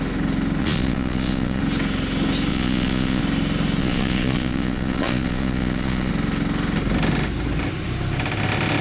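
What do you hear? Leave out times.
Inside a bus on the move in slow traffic: a steady engine hum with a few sharp rattles and knocks from the vehicle.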